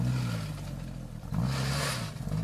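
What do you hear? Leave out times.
A 4x4 SUV's engine revving up and down again and again as it churns through deep mud, wheels spinning in muddy water with splashing.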